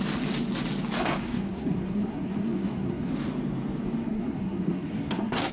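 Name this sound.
plastic bag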